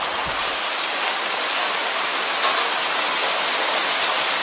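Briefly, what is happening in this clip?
Steady rain falling, with a bird chirping over it.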